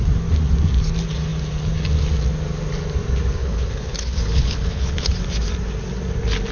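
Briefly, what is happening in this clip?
Knife cutting along the backbone of a scaled fish on a wooden chopping block: scraping strokes with a run of sharp clicks as the blade crunches through the bones and knocks the board.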